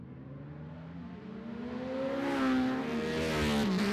barry sheene classic 2009 ... practice ... one point stereo mic to minidisk ...
Scarborough, UK, 23 May 2009